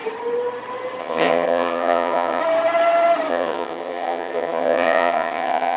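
Go-kart motor whining under way. Its pitch climbs, dips sharply about three and a half seconds in and climbs again as the kart slows and speeds back up. There is a knock just before one and a half seconds in.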